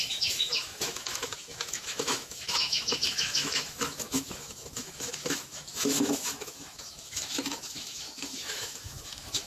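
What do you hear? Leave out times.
Handling sounds of a PVC plastic box and its wiring: scattered light clicks, taps and rustles.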